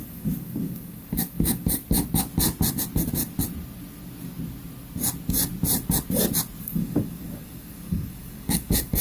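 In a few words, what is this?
pastel drawing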